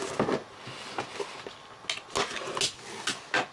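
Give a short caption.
Packaging being handled and unpacked: a cardboard box, paper CD sleeves and a plastic anti-static bag crinkling and rustling, with irregular clicks and taps from the cardboard and discs.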